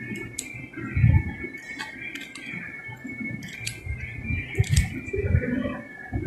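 Scissors snipping a small piece of clear plastic OHP transparency sheet: faint, scattered clicks of the blades, a few of them sharper.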